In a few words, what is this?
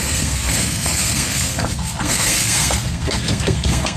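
plastic bag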